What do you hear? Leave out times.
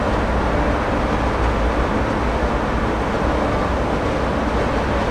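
A Boeing 747-8's four GEnx-2B turbofan engines running, a steady, even jet rumble.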